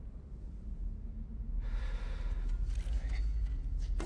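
Low steady rumble of a tense film soundtrack, with a faint hiss building from about two seconds in and a short, sharp sound near the end.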